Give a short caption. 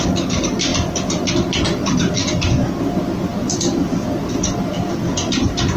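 Computer keyboard keys clicking faintly in short bursts of typing.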